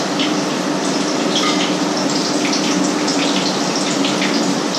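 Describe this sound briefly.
Patties frying in hot oil in a pan: a steady sizzle with frequent small crackles and pops, over a low steady hum.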